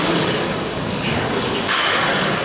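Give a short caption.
Pneumatic rivet gun driving rivets into the aluminium wing skin of a Lancaster bomber, in short bursts of rapid hammering blows.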